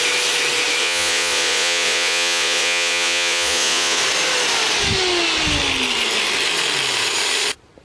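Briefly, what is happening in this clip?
Angle grinder grinding excess metal off a rear engine mount, running at a steady high whine.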